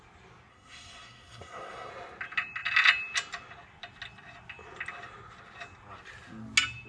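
Light metallic clinks, clicks and scraping of parts and tools being handled under a vehicle, with a cluster of sharp clicks about two and a half seconds in and a single sharp click near the end.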